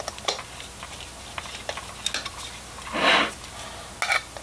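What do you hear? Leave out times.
Screwdriver clicking and scraping against a small screw and the metal fog-light reflector housing as the screw is driven in: a few sharp, light clicks spread out.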